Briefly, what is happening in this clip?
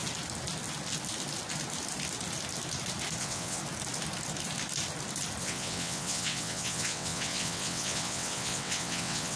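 Steady rain falling: an even high hiss made up of countless small drop ticks.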